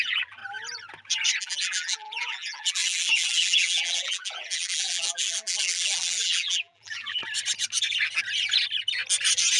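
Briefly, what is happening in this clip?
A brood of budgerigar chicks in a clay-pot nest, chirping and squeaking without pause in rapid, rasping calls.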